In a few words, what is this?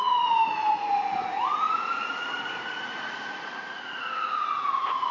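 fire truck siren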